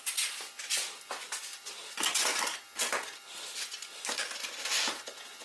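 Sanding belts and sanding sponges being handled and set into a small plywood box: soft rustling and light knocks, the loudest about two seconds in.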